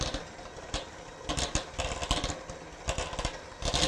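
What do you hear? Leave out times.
Electric hand mixer running with its beaters in a bowl of cake batter, with an irregular clatter of beaters against the bowl.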